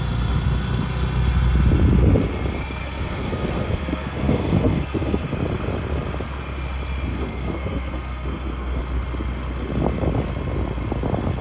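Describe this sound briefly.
Vehicle ride: a steady engine and road noise under heavy, gusty wind rumble on the microphone.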